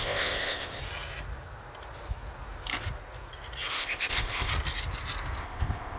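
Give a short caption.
A hand trowel scraping and rubbing wet mortar along the joints of a glass block window, in several short strokes. A steady high insect drone sounds behind it.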